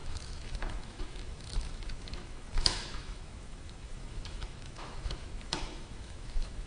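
Screwdriver driving a screw into a plastic handlebar clamp: irregular small clicks and ticks of the tool against the screw and the plastic parts, the sharpest about two and a half seconds in.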